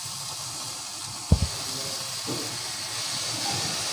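Hot oil sizzling steadily in a frying pan as raw tomato slices are laid into it, with two soft low thumps, one at the start and one about one and a half seconds in.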